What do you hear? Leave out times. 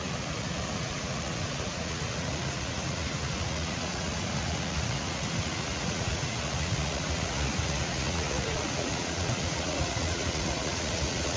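Water falling down a large artificial waterfall cascade, a steady even rush.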